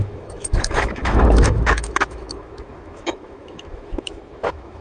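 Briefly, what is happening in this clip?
Light metallic clicks and clinks of small parts and tools being handled on a Honda CG125 cylinder head.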